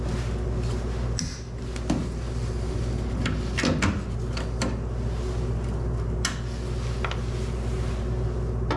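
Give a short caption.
Scattered small clicks and knocks of hand work on the plastic push-in retainer plugs of a pickup's tail-light mounting.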